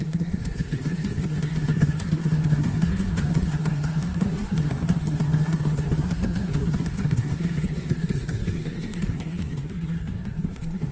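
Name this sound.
boat engine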